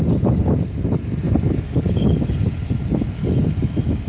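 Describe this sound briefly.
PKP Cargo ET22 electric freight locomotive moving away along the station tracks, giving a loud, low, uneven rumble.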